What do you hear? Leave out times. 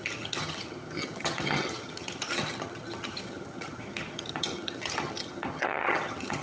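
Knife cutting meat away inside a bull's lower jaw: faint wet clicks and scrapes.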